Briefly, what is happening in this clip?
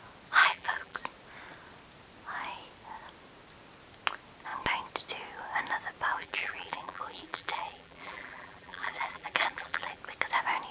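A woman speaking in a whisper.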